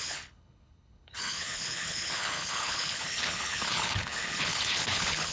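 Electric motors and gearing of a Lego Technic RC excavator whining steadily under remote control, with a few sharp clicks of plastic parts in the second half. The sound cuts out completely for about a second near the start.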